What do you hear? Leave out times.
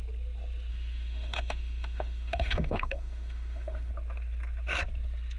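Underwater sound of hull cleaning: a steady low rumble, scraping on a barnacle-fouled boat hull, and loud gurgling bursts of a diver's exhaled bubbles rushing past.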